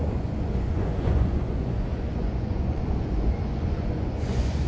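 Metro train pulling into the station behind platform screen doors: a steady low rumble of the moving train, with a short hiss near the end as it comes to a stop.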